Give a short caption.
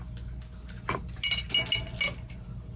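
A few sharp taps and clicks.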